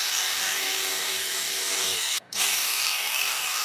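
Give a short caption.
Cordless jigsaw sawing through plywood, a steady motor buzz with the blade rasping the wood.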